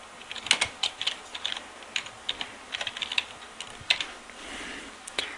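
Computer keyboard typing: a run of irregularly spaced key clicks from about half a second in until shortly before the end, as a short phrase is typed.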